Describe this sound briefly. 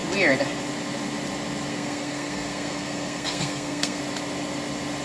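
Steady mechanical hum with a low constant tone from a room appliance.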